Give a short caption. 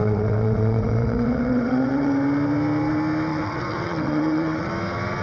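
Sport motorcycle engine at high revs on a racetrack, heard from on board over wind rush.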